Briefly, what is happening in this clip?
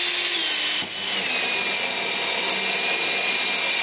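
Makita cordless drill running a Blair spot weld cutter, pressed down to cut through a spot weld in the top layer of a sheet-steel car floor pan. After a click.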